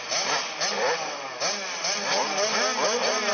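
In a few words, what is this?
motorcycle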